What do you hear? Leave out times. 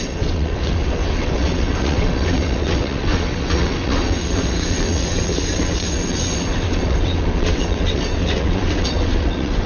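Freight cars rolling past with a steady rumble and irregular clacks of wheels over rail joints.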